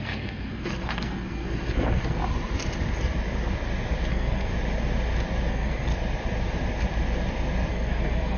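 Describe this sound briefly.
A 2011 Suzuki SX4's 2.0-litre four-cylinder engine idling.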